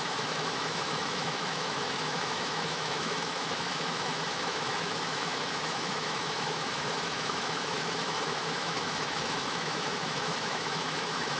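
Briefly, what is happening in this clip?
Small creek cascading down a sloping rock slab: a steady rush of falling water.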